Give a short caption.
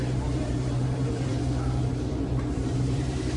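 A racing car engine idling with a steady low hum.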